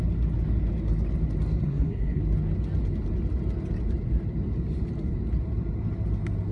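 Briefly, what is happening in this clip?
Boeing 737-800 cabin rumble during the landing rollout: the jet's engines and its wheels running on the runway make a steady low roar that slowly eases as the airliner decelerates.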